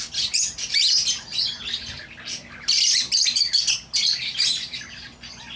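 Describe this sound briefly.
Peach-faced lovebirds chattering.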